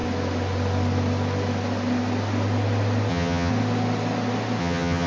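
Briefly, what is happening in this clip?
VAZ 2103's 1.5-litre inline-four, detuned with double head gaskets to run on low-octane fuel, pulling under load on a chassis dynamometer. Its note climbs slowly and steadily as the revs rise from about 2,500 to 3,400 rpm.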